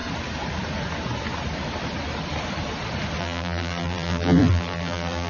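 A torrent of red wine rushing down a sloping street, a steady splashing rush of flowing liquid. A brief voice cuts in about three-quarters of the way through.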